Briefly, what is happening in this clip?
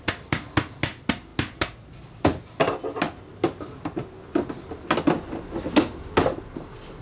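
Plastic parts of a shop dust extractor being handled, fitted and pressed into place: irregular knocks, clicks and rubbing.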